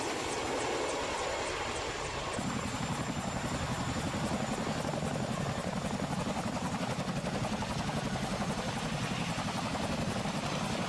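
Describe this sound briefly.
Helicopter with its rotor chopping rapidly and steadily.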